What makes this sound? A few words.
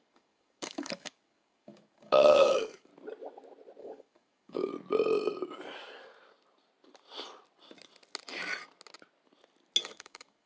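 person eating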